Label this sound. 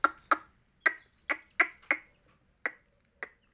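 clicks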